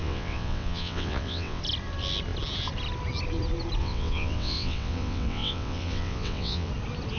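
Small birds calling, with many short high chirps and a few quick trills, over a low steady rumble.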